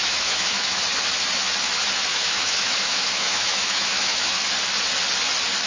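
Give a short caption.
Steady rain falling on a camper van, heard from inside: an even, unbroken hiss with no thunder.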